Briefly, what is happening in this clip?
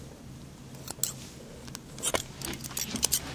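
Hair-cutting scissors snipping irregularly right at the microphone, mixed with the rustle of hands and clothing moving close by.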